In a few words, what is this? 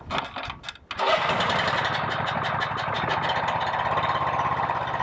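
small engine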